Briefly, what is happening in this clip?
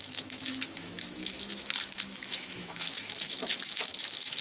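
Silvery foil candy wrapper crinkling and crackling as fingers fold and pinch it tightly, in irregular bursts with short pauses.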